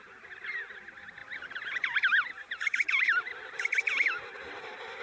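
Emperor penguin chick giving high, rapidly warbling whistle calls in three quick bursts, about one and a half, two and a half and three and a half seconds in, over the faint steady calling of the rest of the colony.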